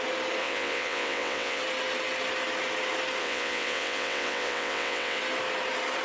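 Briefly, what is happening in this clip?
Abrasive blast cabinet in use.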